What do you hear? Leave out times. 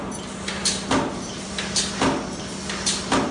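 Flywheel-driven mechanical power press punching razor-blade tape from galvanised steel strip.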